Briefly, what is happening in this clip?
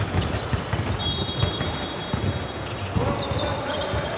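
Basketball bouncing on a court during a game: repeated thuds in a large hall.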